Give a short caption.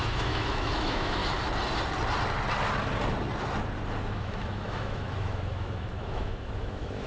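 Road traffic: a steady rumble of passing vehicles.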